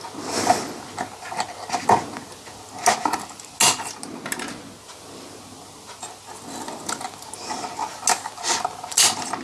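Scissors snipping through thin dry twigs, a handful of sharp snips with the loudest about three and a half seconds in and near the end, and light rustling of the branches between cuts.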